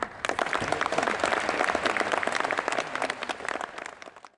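Audience applauding: a few scattered claps, then dense clapping that cuts off abruptly near the end.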